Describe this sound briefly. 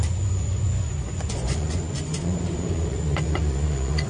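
Scattered small knocks and scrapes of rocks and a trowel being worked into loose soil.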